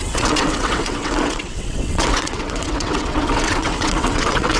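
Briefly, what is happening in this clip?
Mountain bike riding down a dirt singletrack: the rear freehub buzzes steadily while coasting, over tyre noise on dirt and wind on the microphone.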